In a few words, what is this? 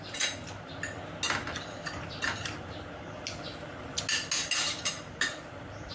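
cutlery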